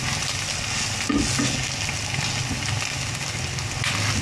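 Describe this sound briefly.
An egg omelette wrapped around sandwich bread sizzles in butter and oil in a nonstick frying pan.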